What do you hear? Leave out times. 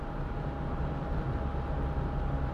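Steady in-cabin driving noise of a roadster on a wet road: low engine hum and tyre noise, with a faint steady whine over it.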